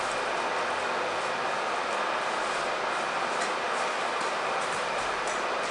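Steady background noise from an oven running its self-cleaning cycle.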